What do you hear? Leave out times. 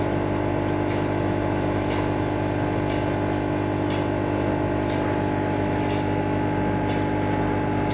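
Steady mechanical hum holding several fixed tones, with a few faint clicks scattered through it.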